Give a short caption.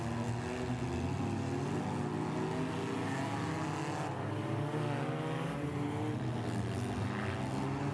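Several front-wheel-drive stock cars racing, their engines revving at once, with many engine notes rising and falling over one another.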